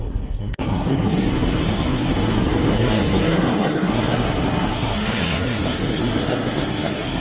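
Jet engines of Blue Angels F/A-18 Super Hornets running at taxi power: a steady rushing noise with a faint high whine. It cuts abruptly about half a second in and comes back louder.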